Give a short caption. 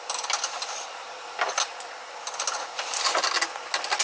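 A sand-filled 5 mm copper tube being wound by hand into a coil around a steel pipe, giving irregular light metallic clicks and scrapes as the copper rubs and taps against the pipe.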